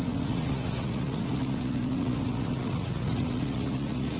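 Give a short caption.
Riding lawn mower engine running steadily at working speed while it mows.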